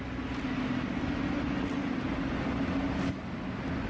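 Road traffic: a vehicle engine's steady drone over a wash of traffic noise.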